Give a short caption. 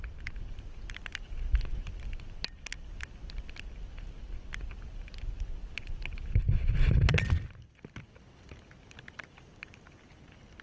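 Dog-mounted GoPro housing rustling and clicking against the harness and fur as a Labrador moves through wet undergrowth.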